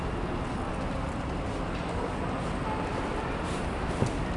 Ambient soundscape from underneath the 'Hielanman's Umbrella' on Monday 2nd May 2021 including traffic noise, footsteps/other sounds from pedestrians, and transport oriented public address notices from Glasgow Central train station. Recorded in stereo using a Tascam DR-40x.